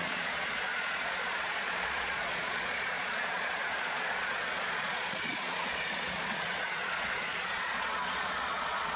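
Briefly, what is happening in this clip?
PKP Intercity express hauled by an EP09 electric locomotive passing along the platform: a loud rush of wheels on rail and air.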